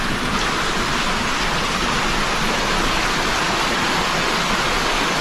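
Brook rushing over rocks: a steady, even water noise.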